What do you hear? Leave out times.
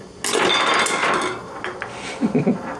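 A homemade Gauss rifle of steel balls and magnets on a ruler firing.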